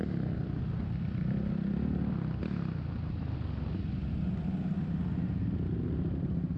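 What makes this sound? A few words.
ATV engine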